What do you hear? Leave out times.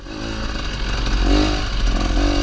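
Dirt bike engine running on a trail ride, the revs rising and falling over and over as the rider works the throttle.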